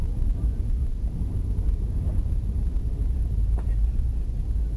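Loud, steady low rumble inside an Airbus A320 cabin during the landing roll: engine roar and the wheels running on the runway. A faint click about four seconds in.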